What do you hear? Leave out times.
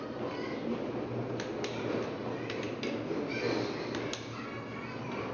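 Children's voices, talking and calling while they play, with scattered sharp clicks and knocks.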